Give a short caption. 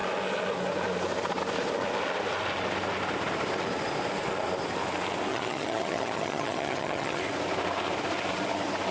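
Heavy-lift helicopter flying with a long cable line slung below, its rotor and engine noise running steadily with a thin high whine on top.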